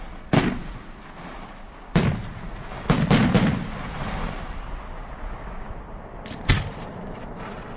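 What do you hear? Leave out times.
Italian aerial firework shells bursting: a series of sharp booms at irregular intervals, some in quick clusters.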